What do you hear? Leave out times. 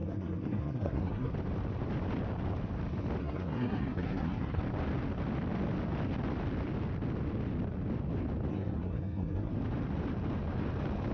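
Steady wind rush buffeting the microphone of a motorcycle riding at road speed, with the motorcycle's engine running underneath.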